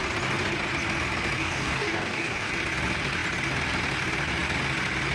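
Diesel engine of a Sonalika DI-750 III farm tractor running steadily.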